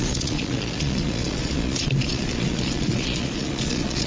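Beads on fishing line clicking and ticking lightly as they are handled and the line is worked tight, with one sharper click about two seconds in.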